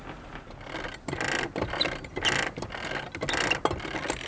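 Anchor chain being hauled up over the bow roller by the windlass, the links clanking in an uneven run of metallic strokes that starts about a second in.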